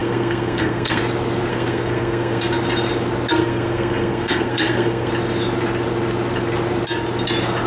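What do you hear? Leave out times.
Zeppole dough frying in hot oil with a steady sizzle over a low hum, while a wire spider skimmer turns the pieces and clinks and scrapes against the enamelled pot now and then.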